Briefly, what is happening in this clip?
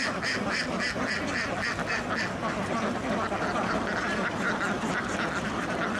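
A large flock of domestic ducks quacking together in a constant clamour.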